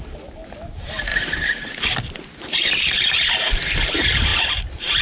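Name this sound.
fishing reel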